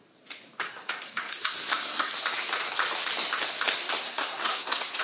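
A room full of children and adults applauding, many hands clapping together; the clapping starts just under half a second in after a brief hush and keeps on steadily.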